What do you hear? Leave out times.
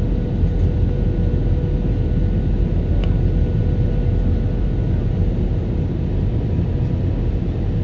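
Airliner cabin noise on the landing approach: a steady, even rumble of the jet engines and rushing air heard from inside the cabin, with a faint steady hum-like tone riding on it.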